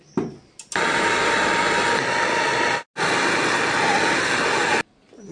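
Compressed gas blown from a hose through a refrigerator's copper tubing, rushing out as a loud, steady hiss. It comes in two blasts with a short break in the middle, the first starting about a second in, after a few light handling clicks.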